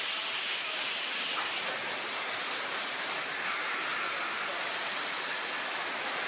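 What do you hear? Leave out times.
Automatic sugar baling machine running: a steady loud hiss.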